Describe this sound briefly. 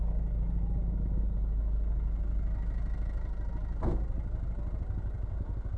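Fire truck engine idling with a low, steady rumble that grows steadily fainter.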